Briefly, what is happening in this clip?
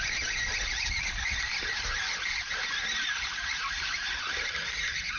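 A dense chorus of high, rapid chattering calls from many small animals, slowly fading.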